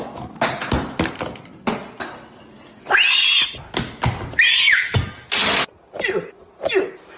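Several sharp knocks and clatters of objects being knocked over on a hard counter, then two loud screams, a short harsh burst of noise, and a run of short cries that fall in pitch.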